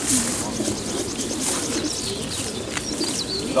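Many racing pigeons cooing together inside a pigeon transport truck, a steady mass of overlapping coos. A few higher chirps come near the end.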